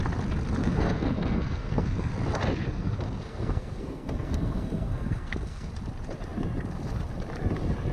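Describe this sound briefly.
Wind rushing over the camera's microphone as a mountain bike rolls fast over a dirt and gravel trail, with a steady din of tyre noise and frequent small clicks and knocks from the bike rattling over the rough ground.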